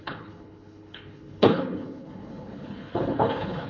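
An English 8-ball pool shot: a cue tip clicks against the cue ball, a lighter ball-on-ball click follows about a second later, and then comes a sharp, loud knock that fades away.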